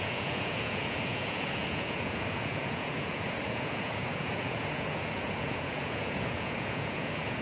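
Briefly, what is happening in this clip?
Steady roar of floodwater released through the open spillway crest gates of Srisailam Dam, plunging down the spillway and crashing into the pool below as a dense, unbroken rushing.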